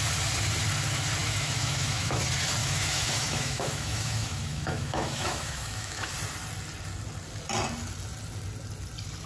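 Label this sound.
frying pan sizzle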